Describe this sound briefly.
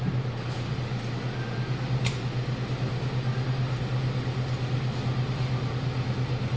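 Steady low machine hum from the meat room, with a few light clicks and taps as foam trays and absorbent pads are handled and steaks set down.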